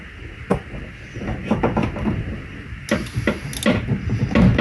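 Metal hand tools clicking and knocking: a socket on long extensions and an open-end wrench being fitted onto a fuel pressure sensor's fitting. The knocks are irregular and get sharper and louder toward the end.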